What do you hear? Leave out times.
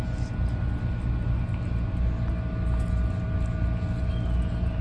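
Steady low rumble with a faint, even hum over it, unchanging throughout.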